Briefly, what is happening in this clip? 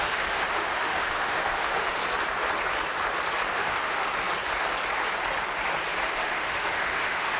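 Theatre audience applauding steadily, a full house clapping together.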